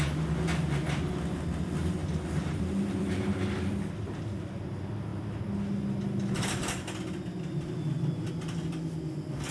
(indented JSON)
{
  "title": "Boulevard Général Jacques, Ixelles, Belgique - Tram 7 and road ambience",
  "date": "2022-05-04 10:00:00",
  "description": "Getting out of the tram, then cars and trucks.\nTech Note : Ambeo Smart Headset binaural → iPhone, listen with headphones.",
  "latitude": "50.82",
  "longitude": "4.39",
  "altitude": "83",
  "timezone": "Europe/Brussels"
}